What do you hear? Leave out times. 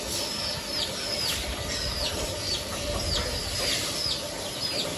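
Chickens calling.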